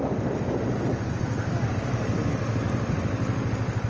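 Motorcycle engine running steadily while riding, with a fast pulsing low hum under road and wind noise on the microphone.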